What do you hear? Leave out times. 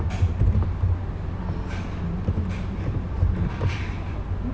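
Computer keyboard being typed on: irregular, scattered key clicks over a steady low hum.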